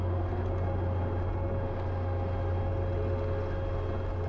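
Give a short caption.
Kubota SVL65-2 compact track loader's diesel engine running steadily at working speed while its hydraulic brush cutter mows tall grass, heard from inside the cab as a loud, even drone.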